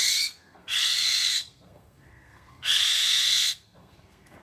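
Young hand-raised kite (diều trắng) giving a series of harsh, hissing screeches, each under a second long and about one to two seconds apart.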